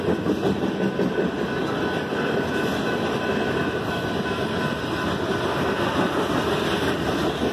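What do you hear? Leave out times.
Freight train of tank cars rolling past: a steady rumble of steel wheels on rail, with stretches of rhythmic clickety-clack as the wheels cross rail joints. A faint steady high tone runs underneath.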